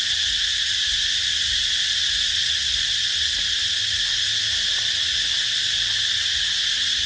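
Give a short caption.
Loud, steady chorus of crickets, a continuous high shrill that does not let up.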